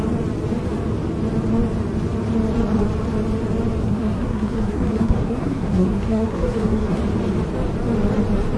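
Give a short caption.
Many honeybees buzzing in flight at a hive entrance as foragers come and go: a steady, unbroken hum of wingbeats with a low drone and a higher overtone over it.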